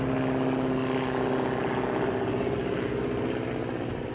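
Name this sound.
propeller aircraft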